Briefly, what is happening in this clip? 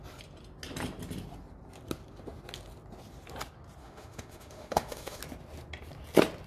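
Packaging of an HO-scale model building being opened and handled by hand: scattered sharp taps and clicks over low rustling.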